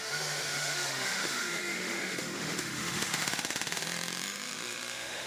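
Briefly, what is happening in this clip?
Vintage twin-shock motocross bike engine revving up and down as it races along the track, its pitch rising and falling with the throttle.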